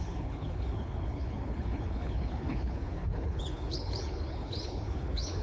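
A small bird calling a run of about five short, high, falling notes, evenly spaced and starting about halfway through, over a steady low rumble of outdoor background noise.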